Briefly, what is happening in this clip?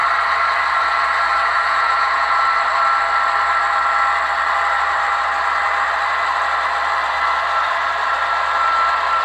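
HO-scale model diesel locomotives running with a steady, unchanging diesel engine sound, thin and with little bass, as a consist of four units hauls coal hoppers past.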